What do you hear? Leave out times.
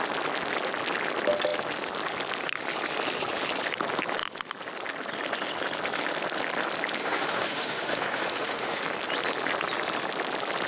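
Thick bean and smoked-sausage stew bubbling in a large cast-iron pan over a wood fire, with scattered pops and crackles over a steady rushing noise.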